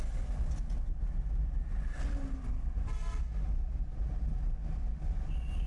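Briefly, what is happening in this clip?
Steady low rumble of a car's engine and road noise heard inside the cabin while driving.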